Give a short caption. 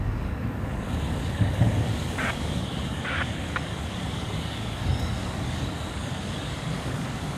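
Freight train of autorack cars rolling past on the rails, a steady rumble that fades as the train moves away.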